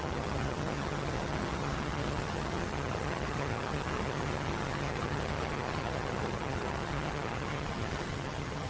Taitung County, Taiwan - Sound of the waves
At the beach, Sound of the waves, Fighter flight traveling through, Zoom H6 M/S + Rode NT4
Taitung City, Taitung County, Taiwan